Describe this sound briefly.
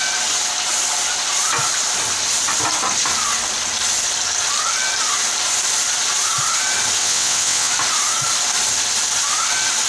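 Onion paste frying in hot oil in a karahi: a steady sizzle and crackle, with a few sharp clicks.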